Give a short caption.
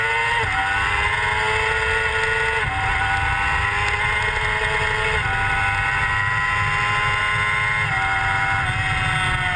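Racing motorcycle engine heard from onboard, accelerating through the gears.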